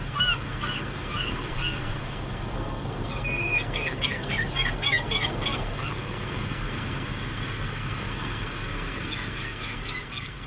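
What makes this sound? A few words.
gull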